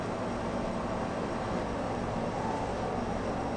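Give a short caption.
Steady hum and hiss of kitchen machinery.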